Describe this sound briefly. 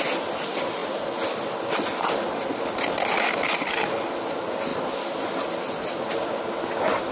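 Sheet of paper rustling, crinkling and being creased by hand in irregular clusters of sharp crackles, over a steady background hum.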